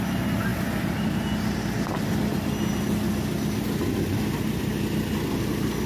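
Daihatsu Gran Max pickup's engine idling steadily.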